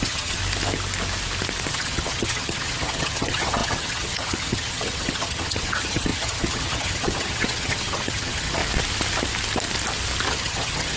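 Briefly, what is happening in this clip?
Steady rain falling, with many separate drops striking close by as sharp ticks over an even hiss.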